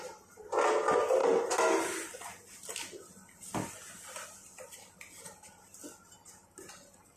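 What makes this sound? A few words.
metal parts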